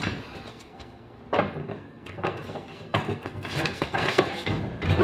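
Cast-iron Mitsubishi 4G63 engine block being manhandled onto an engine stand's mounting head: a run of irregular metal clanks, knocks and scrapes as iron meets steel.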